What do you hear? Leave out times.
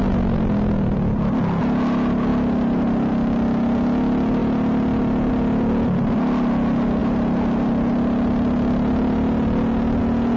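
Briggs & Stratton LO206 single-cylinder four-stroke kart engine running hard at racing speed, its pitch held high and slowly rising along the straights.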